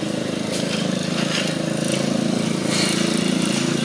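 A steady low engine hum, with a few faint ticks over it.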